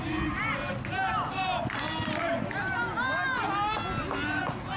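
Several voices shouting and calling out over one another, high-pitched and not clearly worded, with the hubbub of a small outdoor crowd.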